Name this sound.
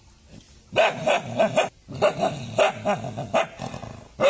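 dog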